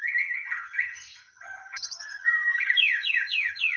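White-rumped shama (murai batu) singing a loud run of clear whistled notes that sweep downward, speeding up in the second half into a quick string of falling notes, about four a second. It is singing hard while being set against a rival male shama.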